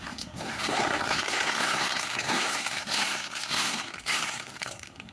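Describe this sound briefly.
Cooked snails and their hot cooking water poured from a pot into a bamboo basket in a metal basin.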